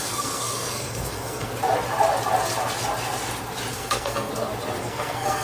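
Sauce simmering in a pot around a mound of uncooked rice, a steady hiss with a few light clicks.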